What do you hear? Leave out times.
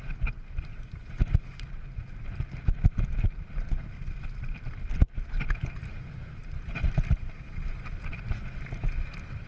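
Mountain bike riding down a rocky, gravelly trail: the tyres rumble over stones and the frame and parts rattle and knock at every bump, with some wind noise on the microphone.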